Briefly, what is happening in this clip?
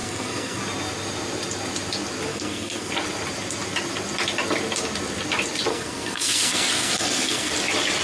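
Batter-coated chicken leg pieces deep-frying in hot oil in an aluminium pot: a steady sizzle with scattered crackles and pops.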